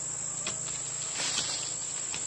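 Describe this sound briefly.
Steady high-pitched insect drone, like crickets, with scattered faint clicks and taps.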